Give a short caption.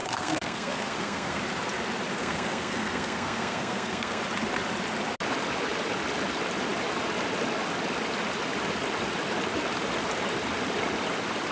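Shallow stream running over stones, a steady rushing, with a few sharp clicks on top.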